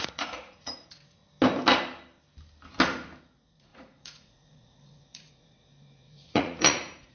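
Hard candy gumballs clattering and cracking against the metal of a meat grinder, in about five separate sharp bursts with pauses of a second or more between them.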